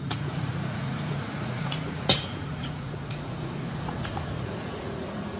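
Metal spoon clinking and scraping against a stainless steel basin of noodles, with one sharp clink about two seconds in and a few lighter clicks. A steady low hum runs underneath.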